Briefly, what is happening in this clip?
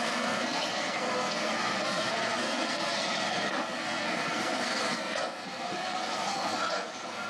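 Diesel engines of a wheel loader and dump trucks running under load while pushing and tipping rock, with scattered knocks of rock.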